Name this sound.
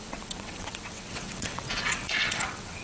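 handling noise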